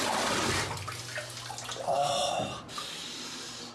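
A young man's breathy, strained yell, followed about two seconds in by a short voiced cry, over a low steady hum.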